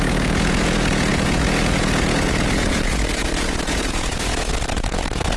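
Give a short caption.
Petrol chainsaw engine, deliberately overdriven and clipped to near full loudness.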